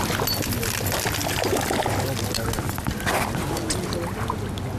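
Water splashing as a trout is scooped out of a pond in a landing net, loudest right at the start, then water pouring and dripping off the lifted net with scattered small splashes and taps.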